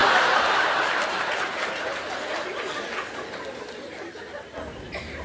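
Audience laughing, loudest at first and slowly dying away over several seconds.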